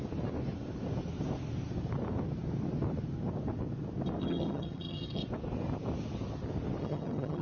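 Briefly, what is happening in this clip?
Wind buffeting the microphone over the running of a motorbike moving along a road, a steady rushing noise.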